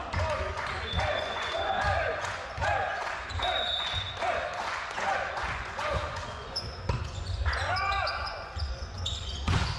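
Volleyball rally in a sports hall: sneakers squeak on the wooden court, the ball is struck with sharp slaps and players call out. Near the end, players shout louder as the rally finishes.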